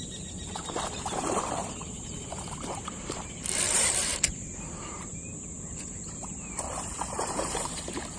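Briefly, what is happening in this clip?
Outdoor wetland ambience.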